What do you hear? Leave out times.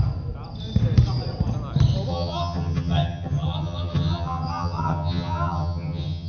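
Basketball dribbled on a hardwood gym floor during live play: a run of dull thuds, with sneakers squeaking and players calling out.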